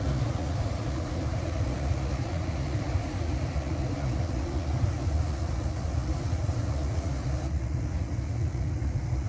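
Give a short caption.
Rushing of a muddy flash-flood torrent: a steady, loud noise heaviest in the low rumble.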